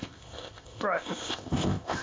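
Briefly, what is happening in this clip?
Cardboard board-game boxes being shuffled and pulled off a stacked shelf: a string of soft knocks, scrapes and rustles.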